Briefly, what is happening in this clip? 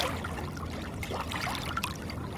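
Small ripples lapping over mossy rocks at the water's edge, with irregular little splashes and trickles.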